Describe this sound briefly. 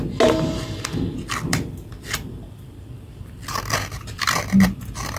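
A wet cubical slate pencil scraped and cut with a small metal blade: irregular gritty crunching scrapes that come in short bursts with brief pauses between them.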